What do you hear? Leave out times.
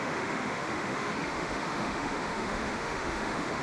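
Fast-flowing river water rushing steadily, with brief dips in level a few times.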